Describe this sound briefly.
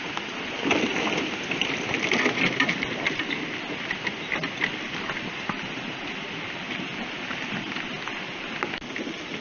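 Electric Tramper off-road mobility scooter rolling over a rough stony path, its tyres crackling and crunching on the loose stones.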